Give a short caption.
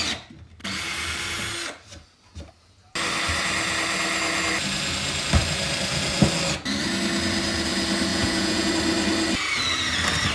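Cordless drill boring holes into a pine tabletop panel, running in four bursts with short pauses between.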